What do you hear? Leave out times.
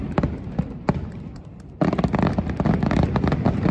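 Aerial firework shells bursting in a rapid, nearly unbroken barrage, booms overlapping with crackle.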